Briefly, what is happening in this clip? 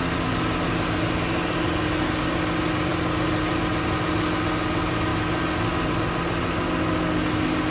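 John Deere tractor's diesel engine running steadily.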